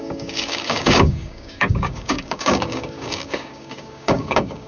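A claw hammer prying at and knocking a steel support beam on a Ram Promaster van's sheet-metal wall, loosening it from the foam sealant that still holds it: a series of irregular metal knocks and clanks with brief ringing of the sheet metal between them.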